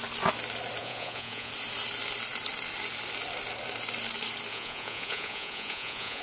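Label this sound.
sizzling meat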